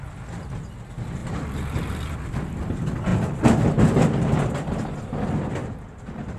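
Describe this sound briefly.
A motor vehicle passing by.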